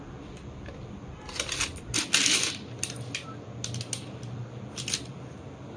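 Handling noise from a sneaker being moved in its cardboard box: a run of short rustles and light clicks starting about one and a half seconds in, loudest around two and a half seconds, and stopping a little after five seconds.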